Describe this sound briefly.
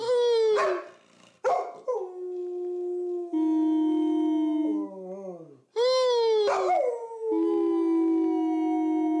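Springer spaniel howling in a run of long, drawn-out howls, some held on one pitch and others sliding down, broken by brief pauses for breath. A man's voice howls along with it, so that at times two howls overlap.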